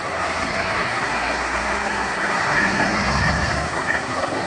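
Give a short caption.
A fire engine pulls out of the station and drives past.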